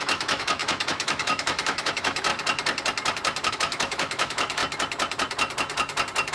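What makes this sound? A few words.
power hammer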